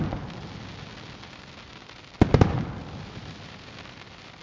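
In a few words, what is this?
fireworks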